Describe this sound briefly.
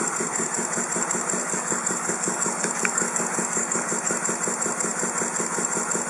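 Stew Hart's "Dads & Lads" model single-cylinder horizontal mill engine running steadily, with a rapid, even beat and a steady high hiss over it.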